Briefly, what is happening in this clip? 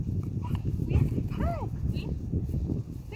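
A German Shepherd puppy whining and yipping in short, high calls that rise and fall, about eight of them, over low rumbling noise.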